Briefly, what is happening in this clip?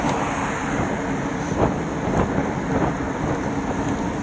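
Wind rushing over the microphone of a handlebar-mounted action camera, with road rumble from a road bike riding at about 20 mph: a steady, loud rushing noise with a low hum underneath.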